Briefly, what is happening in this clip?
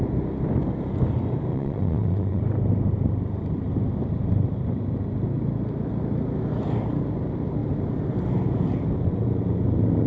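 Motorcycle engine running steadily while riding at low speed, with road and wind noise around it. The engine gets louder.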